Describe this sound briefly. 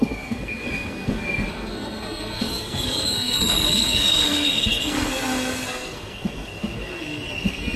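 Train brakes squealing loudly as the train rolls, several high shrill tones wavering and overlapping over a low rumble with scattered knocks.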